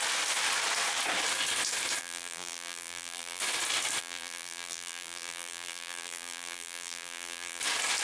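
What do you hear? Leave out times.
Shower water spraying steadily onto a shower tray and a blue-and-gold macaw bathing in it: an even hiss with light spatters.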